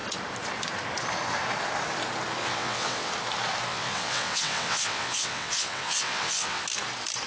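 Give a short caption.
Ratchet head of a torque wrench clicking as the caliper bracket bolts are run down snug: a few scattered clicks.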